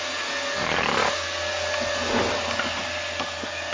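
Twin Vantec Tornado 12-volt computer fans running with a steady whir and a constant hum-like tone, with a brief louder sound about a second in.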